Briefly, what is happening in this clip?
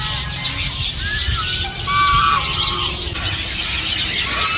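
Many birds chirping and calling together in a dense, continuous chatter, with short louder calls scattered through it.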